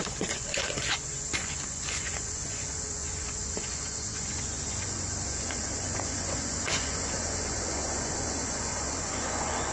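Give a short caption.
Steady, high-pitched chorus of insects outdoors.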